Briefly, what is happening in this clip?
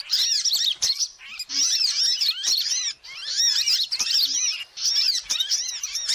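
Bird-lure (pikat) recording of sunbirds calling: a loud, continuous chatter of rapid, high-pitched twittering notes, overlapping without pause.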